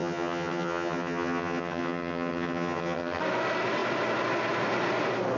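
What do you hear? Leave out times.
Giddings & Lewis mill's feed drive whining over a steady machine hum, its pitch rising and falling several times as the axis speeds up and slows down.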